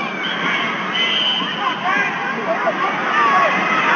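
Arena crowd noise: many voices shouting and calling out over one another, a steady hubbub.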